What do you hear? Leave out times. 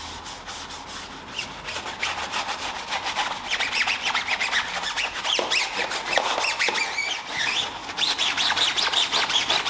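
A hand brush scrubbing a tyre sidewall lathered with tyre cleaner foam.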